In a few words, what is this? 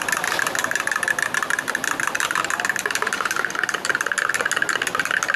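electric motor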